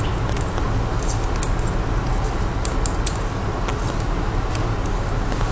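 Metal knitting needles clicking faintly and irregularly as knit stitches are worked across a row, over a steady low hum.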